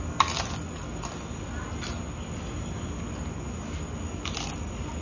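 Mouth crunching a crisp fried taquito: several sharp crunches spaced through, the loudest about half a second in and a small cluster near the end.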